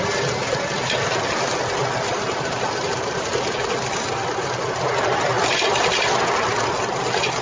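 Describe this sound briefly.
Coker Monster Cruiser bicycle with 36-inch tyres being ridden on a city street: a steady mechanical noise of the tyres and single-speed chain drive running.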